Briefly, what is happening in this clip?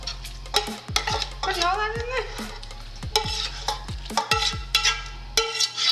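Slotted metal spatula scraping and knocking against a stainless steel skillet as a wet ground-meat mixture is scraped out into a pot of rice: many short scrapes and taps.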